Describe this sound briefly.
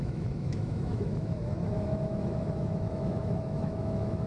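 Steady cabin noise inside a Boeing 777-200LR in its climb after takeoff: a deep rumble of its GE90 turbofan engines and rushing air.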